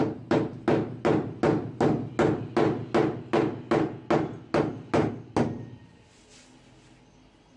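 Hammer tapping a stainless-steel kitchen sink down to level it: about seventeen quick, even blows, roughly three a second, each with a short metallic ring, stopping about five and a half seconds in.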